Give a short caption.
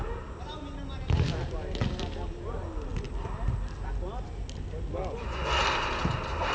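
A volleyball being struck by hands in a rally: a few sharp smacks.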